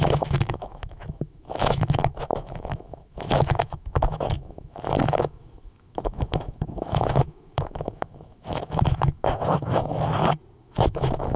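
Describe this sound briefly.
Beeswax food wrap crinkled, squeezed and scratched with fingernails close to a microphone, giving irregular sticky crackles and crunches.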